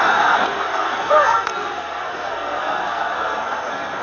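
Steady stadium crowd noise from a cricket ground. About one and a half seconds in there is a brief wavering high call, and just after it a single sharp click. The crowd noise eases a little after that.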